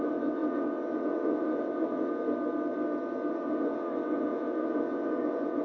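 Kubota LX2610 compact tractor's three-cylinder diesel engine running steadily while driving the front-mounted LX2963 snowblower through heavy wet snow, with a steady high whine over the engine.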